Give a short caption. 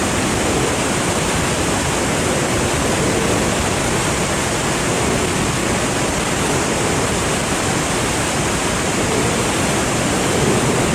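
Wind rushing over a skydiver's helmet-mounted camera microphone in freefall: a steady, unbroken noise with a strong high hiss.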